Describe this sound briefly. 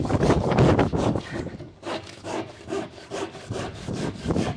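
Bahco 244 handsaw cutting through plasterboard in quick back-and-forth strokes, the blade rasping through the gypsum board along a timber stud.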